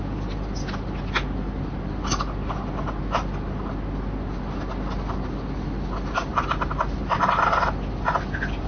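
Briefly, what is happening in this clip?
Plastic keycaps being pressed onto the switch stems of an Ajazz K870T mechanical keyboard: scattered sharp clicks and snaps, coming in short clusters.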